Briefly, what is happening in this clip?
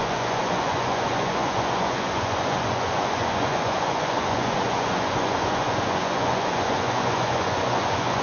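Steady rush of river water pouring through a mill pond dam and churning white below it.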